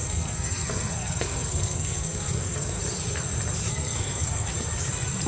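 Outdoor ambience: a steady high-pitched insect drone over a low rumble, with a few faint soft clicks scattered through it.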